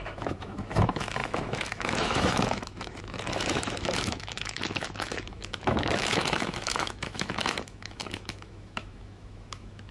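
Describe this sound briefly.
Clear cellophane wrapping on gift bottles crinkling in irregular bursts as they are handled in a paper gift bag.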